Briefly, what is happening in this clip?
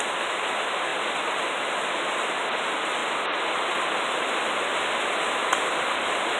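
Steady rain falling, an even hiss throughout.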